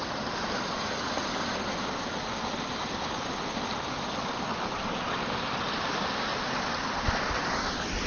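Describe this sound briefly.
Shallow wadi water running steadily over the concrete bed and stones under a road bridge.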